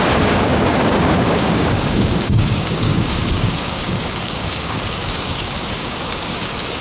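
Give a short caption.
Thunder rolling over steady rain.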